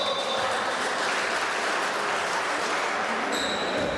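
Spectators in a basketball gym applauding steadily.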